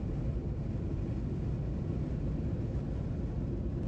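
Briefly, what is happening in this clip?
Steady road and engine noise heard inside a Jeep Wrangler cruising at highway speed, a constant low rumble.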